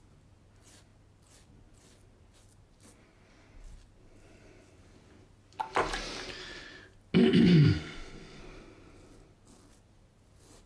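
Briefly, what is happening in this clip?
Safety razor being drawn in short, faint scraping strokes over lathered stubble.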